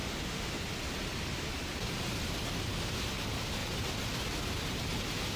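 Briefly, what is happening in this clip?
Steady rushing of a waterfall and rapids running high with brown floodwater.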